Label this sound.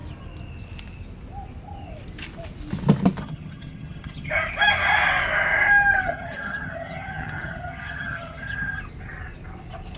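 chicken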